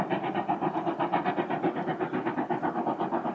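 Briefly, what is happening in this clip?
Steam locomotive and its coaches running, with a fast, continuous rhythmic clatter that slowly grows louder.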